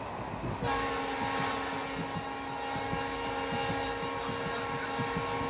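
Train horn sounding one long, steady blast of several notes at once, starting about a second in and cutting off just before the end, over the rumble and wheel clicks of the moving train.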